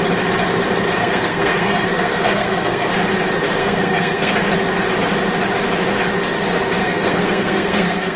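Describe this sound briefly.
Food-processing production-line machinery running with a dense, rapid clatter and a steady whine.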